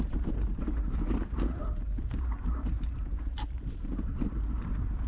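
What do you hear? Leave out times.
Mountain bike rolling over a rough trail: tyre noise with frequent knocks and clatter from the bike. A steady low rumble of wind on the microphone runs underneath.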